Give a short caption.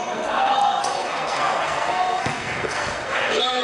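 Pickup basketball game in a gym hall: a ball bouncing on the court with scattered sharp knocks, and players calling out, echoing around the hall.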